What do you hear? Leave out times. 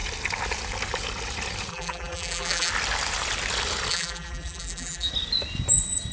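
A few light clicks and taps as bell peppers are cored by hand.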